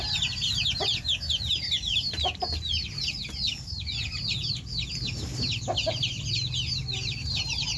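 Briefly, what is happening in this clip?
A flock of ducklings peeping nonstop, many short, high, downward-sliding peeps overlapping, with occasional light splashes as they paddle and dip in a shallow tub of water.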